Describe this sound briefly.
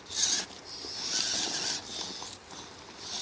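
Radio-controlled rock crawlers, a Maverick Scout among them, driving up a dirt and rock slope: their electric motors and geared drivetrains whine in irregular throttle surges, with tyres scrabbling on dirt and stones.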